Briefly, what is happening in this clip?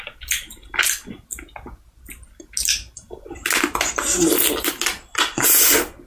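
Close-up mouth sounds of a person eating a white-chocolate-coated Magnum ice cream bar that has begun to melt: wet chewing and smacking clicks.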